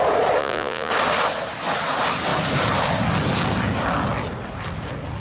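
Military jet flying low past an airshow crowd: a loud, steady engine roar that rises about half a second in, then swells and eases.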